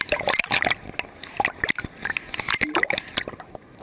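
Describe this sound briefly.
Underwater in a stony stream: water gurgling and sloshing around the camera, broken by clusters of sharp clicks and knocks as the diver's hand moves over and shifts stones on the streambed.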